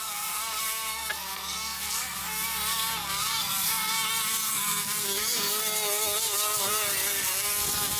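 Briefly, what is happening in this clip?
Losi 5ive-T's small two-stroke gas engine running at high revs, a steady buzz whose pitch wavers up and down as the throttle is worked, growing louder as the truck comes closer towing the sled.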